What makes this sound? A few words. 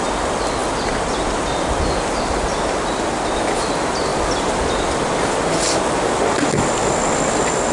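net trap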